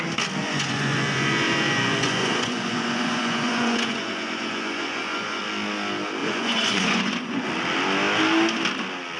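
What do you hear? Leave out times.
Electric juicer motor running under load as beetroot pieces are pushed down the chute and ground, its pitch dipping and recovering again and again.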